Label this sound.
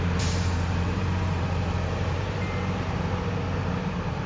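construction machinery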